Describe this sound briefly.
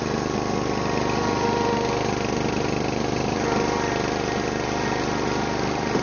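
Snapper zero-turn mower engine running steadily as the mower is driven and shifted with its joystick; the owner says it runs great.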